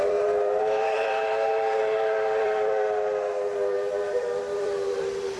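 Steam whistle of a Victorian Railways R class 4-6-4 Hudson locomotive: one long, steady blast of about six seconds, followed by a second blast that starts near the end.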